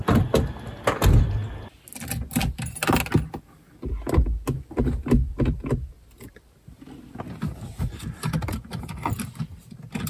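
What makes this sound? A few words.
car door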